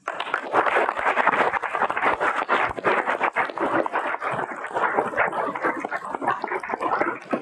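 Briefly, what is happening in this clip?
A roomful of people applauding: a few separate claps.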